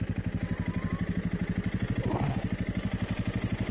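Honda CRF 300 Rally's single-cylinder four-stroke engine running at low revs, a steady, even putter of about a dozen pulses a second.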